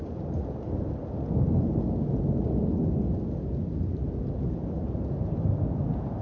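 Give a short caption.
Thunderstorm sound.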